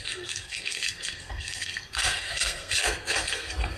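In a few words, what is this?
card pack wrapper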